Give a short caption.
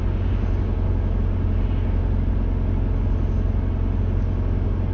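Car driving at a steady speed, heard from inside the cabin.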